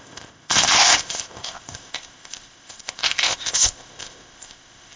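Foil trading-card pack being torn open and handled: a loud rip lasting about half a second, then scattered crinkles and clicks of the wrapper and cards, with a cluster of crackles a little past three seconds in.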